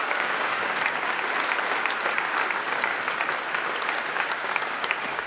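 Large audience applauding with dense clapping that dies away near the end.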